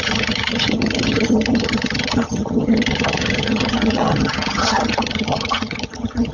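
Felting needle jabbing rapidly and repeatedly into loose wool wrapped over a firm felted core, a faint scratchy crunching, over a steady low hum. One soft thump about three and a half seconds in.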